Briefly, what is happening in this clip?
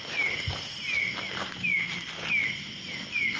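Night insect chorus.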